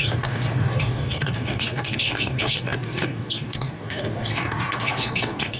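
Curved knife blade shaving bark and wood from a forked tree-branch slingshot frame: a run of short, irregular scraping strokes and clicks, the sharpest a little before and after the midpoint. Faint bird chirps sound behind it.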